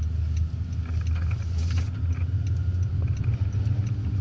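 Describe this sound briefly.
A 2015 Honda Fit's 1.5-litre four-cylinder running through a Buddy Club titanium axle-back exhaust, with an AEM short ram intake, heard from inside the cabin: a steady low exhaust drone while driving.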